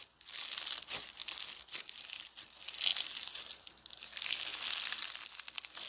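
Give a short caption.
Foam-bead slime (floam) squeezed and kneaded by hand, its beads crackling and crunching in repeated swells.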